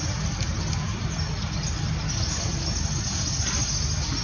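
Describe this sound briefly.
Outdoor ambience: a steady low rumble under a high, uneven insect buzz, with a few sharp clicks.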